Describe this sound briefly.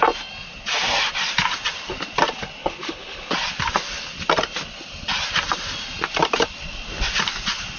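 A long thin wooden rolling pin knocking and clacking irregularly against a low round wooden board as thin flatbread dough is rolled out and wound onto the pin.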